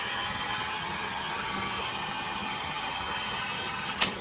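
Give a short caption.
Small 300:1 geared DC motor of a robotic leg's flex-hold-release mechanism whining steadily as it winds the tendon strings to flex the joint.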